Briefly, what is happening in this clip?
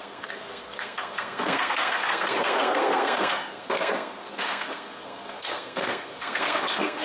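Plastic spoon scraping and stirring inside a small glass baby food jar.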